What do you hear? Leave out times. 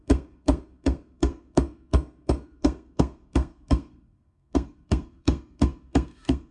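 A hammer tapping a pin punch against a stuck pop rivet in a Mini Sportspack wheel arch, to knock the rivet out.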